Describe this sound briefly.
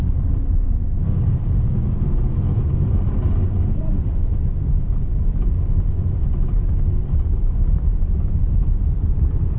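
MAN 18.350 bus's diesel engine and road noise heard from inside the cabin while the bus drives, a steady low drone with the engine's pitch drifting up and down a little.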